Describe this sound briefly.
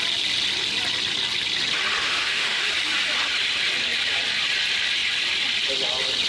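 Beef pancakes deep-frying in a large pot of hot oil: a loud, steady sizzle, with faint voices underneath.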